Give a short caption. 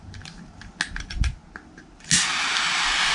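LEXIVON LX-770 butane soldering iron: small plastic clicks from its switch and lock slider.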